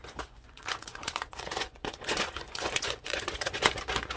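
Clear plastic packaging bag crinkling as hands handle and open it, in irregular crackles that grow busier about two seconds in.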